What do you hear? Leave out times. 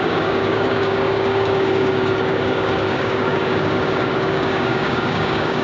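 John Deere 6R tractor pulling a three-axle Schuitemaker Rapide loader wagon whose pickup gathers grass from the swath.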